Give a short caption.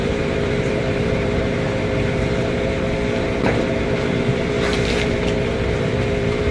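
Steady machine hum made of several held tones.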